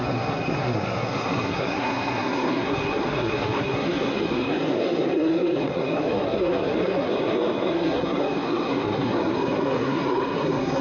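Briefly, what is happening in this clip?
Interior of an AS-02 metro train pulling out of a station and accelerating into the tunnel: the electric traction drive whines, rising in pitch, over the rumble of the wheels on the rails.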